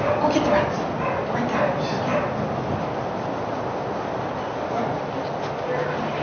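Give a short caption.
A dog barking and yipping now and then over indistinct voices of people standing around.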